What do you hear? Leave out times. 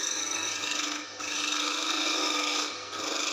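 A metal file is rasped against a thin metal shaft in a workshop rig.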